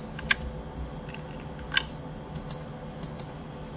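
A few scattered clicks of a computer keyboard and mouse, the two strongest about half a second and two seconds in, then several fainter ones, over a quiet steady background.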